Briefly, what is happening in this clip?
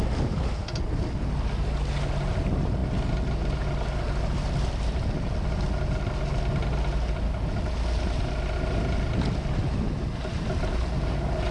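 Wind buffeting the microphone and choppy waves splashing against a fishing boat's hull, over a steady low hum from the boat.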